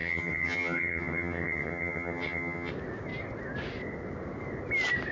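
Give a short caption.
Small birds chirping over a steady background hiss, with four sharp scrapes of a shovel blade cutting into loose soil.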